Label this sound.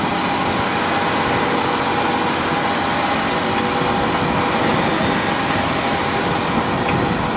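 grinding wheel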